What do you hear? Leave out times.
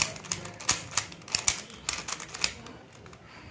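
Plastic 3x3 Rubik's cube being turned fast by hand: a quick, uneven run of sharp clacks as its layers snap round.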